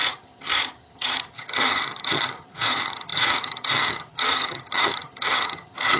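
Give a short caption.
Brass pinion and steel ring gear of a miniature 9-inch Ford differential meshing as they are turned by hand.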